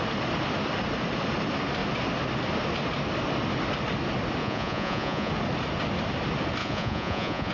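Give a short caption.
Alstom R160A-2 subway trains running on elevated track: a steady rumble of steel wheels on rail.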